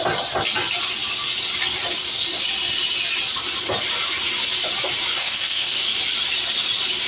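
Hamburger meat sizzling in a frying pan, a steady hiss, with a metal spatula scraping and tapping against the pan a few times.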